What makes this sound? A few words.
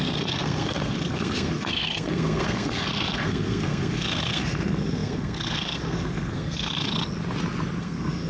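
cat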